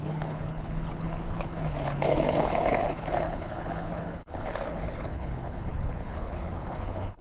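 Skateboard wheels rolling over asphalt while being towed by dogs: a steady rolling rumble with a low hum, cutting out briefly twice.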